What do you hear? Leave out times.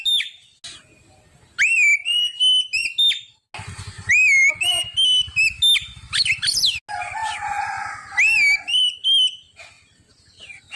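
Oriental magpie-robin (kacer) singing.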